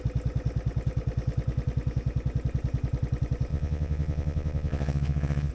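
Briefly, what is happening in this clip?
Royal Enfield Classic 500's single-cylinder engine idling, a steady run of evenly paced thumps.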